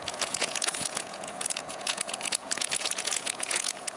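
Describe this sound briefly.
Paper and thin plastic packaging handled by hand: a folded paper manual, a disc in a paper sleeve, clear plastic bags and a cardboard box rustling and crinkling, with scattered clicks and taps in uneven bursts. A faint steady hum runs underneath.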